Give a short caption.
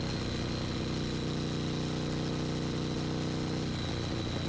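Ducati Monster 1100 EVO's air-cooled L-twin engine running through a Competition Werkes slip-on exhaust while riding. The engine note climbs steadily under throttle and drops sharply several times.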